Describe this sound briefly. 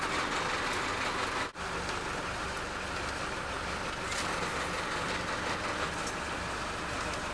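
Steady, loud noise of a sportfishing boat at sea.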